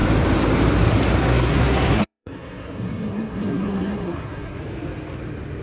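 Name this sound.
traffic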